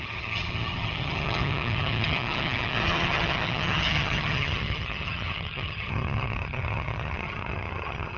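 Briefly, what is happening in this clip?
Jeep Renegade Trailhawk's 2.0 Multijet turbodiesel engine as the SUV drives past close by over rough ground.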